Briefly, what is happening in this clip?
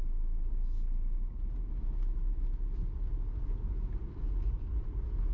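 A car driving over a rough concrete-slab track, heard from inside the cabin: a steady low rumble of tyres and engine with faint small knocks and rattles.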